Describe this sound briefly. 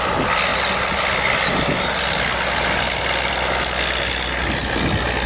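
Vintage Cat D8 crawler dozer's diesel engine running steadily while pushing dirt, its low drone shifting a few times.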